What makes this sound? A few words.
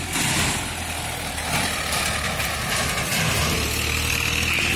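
tractor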